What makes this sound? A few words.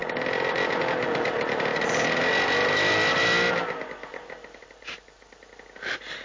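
scooter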